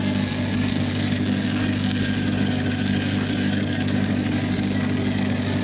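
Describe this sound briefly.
Stick welding arc on a steel C-channel, crackling and hissing steadily, over the steady hum of an engine-driven welding machine running throughout.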